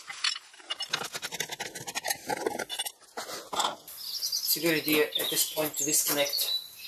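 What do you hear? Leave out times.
Quick clicks and light knocks from a hand tool undoing fasteners in a car's engine bay, some in fast runs.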